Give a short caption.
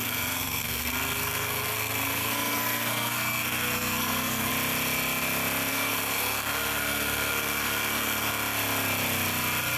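Spark plug ignition test rig running, a bank of plugs firing in open air through solid-core plug wires.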